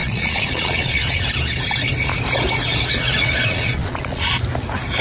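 Fishing reel being cranked, a steady high whirring as line is wound in, that stops about three quarters of the way through, followed by a couple of sharp clicks. A low rumble of wind on the microphone lies underneath.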